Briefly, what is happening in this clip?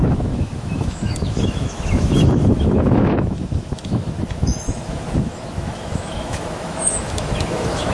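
Wind buffeting the camera microphone outdoors, a loud low rumbling noise that swells and dips unevenly throughout.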